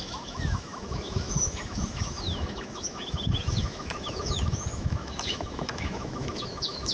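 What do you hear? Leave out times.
Wild birds calling in the bush: short sweeping whistles and chirps.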